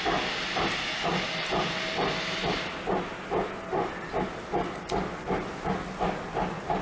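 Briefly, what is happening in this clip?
Steam locomotives of classes 50 and 52 (2-10-0 freight engines) working hard on the approach.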